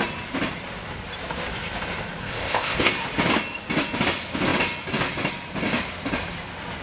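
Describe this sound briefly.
Covered hopper cars of a CSX freight train rolling past close by, their wheels clacking over rail joints in quick, uneven clusters.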